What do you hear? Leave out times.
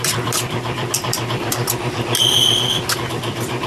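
A metal spoon stirring stir-fried chicken and vegetables in an aluminium wok, with scattered clicks and scrapes against the pan, over a steady low mechanical hum.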